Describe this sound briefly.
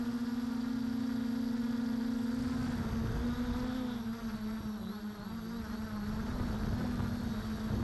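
Quadcopter's electric motors and propellers whining steadily, heard up close from the camera on the craft, the pitch stepping up and down as the throttle changes.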